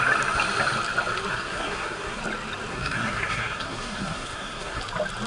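Muffled underwater ambience picked up through a dive camera's housing: a steady rushing hiss, stronger in the first second or two, with faint scattered clicks and low rumbling.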